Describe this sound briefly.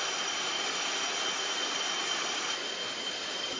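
Steady hiss of a rushing stream with a thin, steady high whine over it and a few small clicks; the texture changes abruptly several times.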